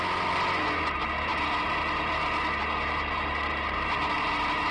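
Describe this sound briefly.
Motorcycle engine running under way.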